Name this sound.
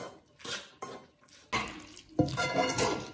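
frying pan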